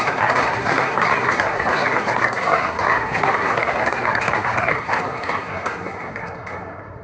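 Audience applauding, many hands clapping at once; the applause fades out near the end.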